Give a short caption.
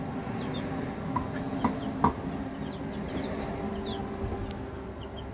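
Four-day-old chicks peeping in a brooder.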